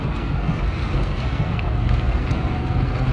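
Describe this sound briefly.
Heavy rain and tyres hissing through water on the road, heard inside a moving car's cabin over a steady low road and engine rumble.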